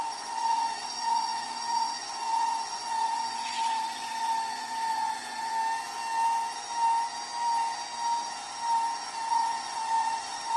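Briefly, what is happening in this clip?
KitchenAid stand mixer running its food grinder attachment, grinding cubed ham.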